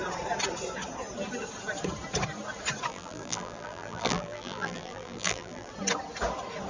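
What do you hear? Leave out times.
Adjustable kettlebell being lifted out of its numbered dial base and set back down, giving irregular sharp clicks and clacks from the weight-plate mechanism. Voices murmur in the background.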